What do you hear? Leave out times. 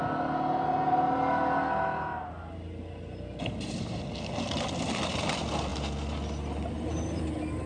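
A tank's engine revving.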